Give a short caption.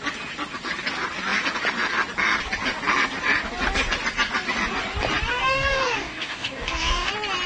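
A large flock of domestic ducks quacking in their pen, a dense, continuous chatter of many birds at once.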